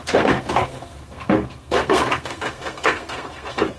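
Irregular light knocks and rattles, about six in four seconds, as Lego Technic parts are picked up and a white cardboard set box is moved on the table.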